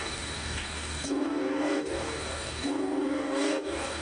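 Southern Railway No. 630's steam whistle sounding two short chord blasts about a second apart, each rising slightly in pitch as it ends, over a steady hiss: the whistle signal for the locomotive's departure.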